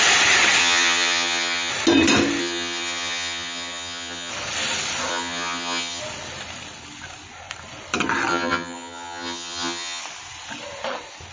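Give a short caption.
Milk hitting a hot pan of ghee-roasted vermicelli and dry fruits.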